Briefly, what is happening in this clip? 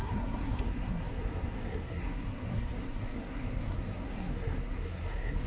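Fendt 724 Vario tractor's six-cylinder diesel engine running steadily under way, heard from inside the cab, with a faint whine that slowly falls in pitch.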